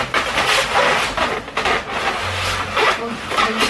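Cardboard box being slid up off a stand mixer packed in polystyrene foam, the cardboard rubbing and scraping against the foam in a series of uneven scrapes, with a few short squeaks near the end.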